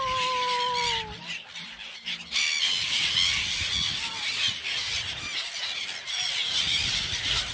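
A flock of gulls calling over water as they crowd in for food: one drawn-out falling squeal at the start, then a dense chatter of many high, overlapping calls.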